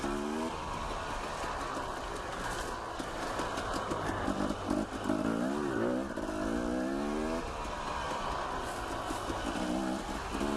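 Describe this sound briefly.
Dirt bike engine running under changing throttle. Its note rises in several short revs, over a steady rush of noise.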